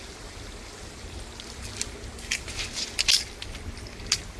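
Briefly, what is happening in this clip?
Dry leaves and twigs crackling as someone moves through undergrowth: sparse light clicks.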